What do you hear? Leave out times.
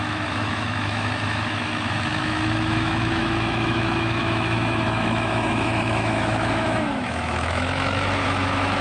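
Preet 60 hp tractor's diesel engine running steadily under load while dragging a rear leveller blade through soil. The engine note rises and falls, and the sound changes abruptly a couple of times.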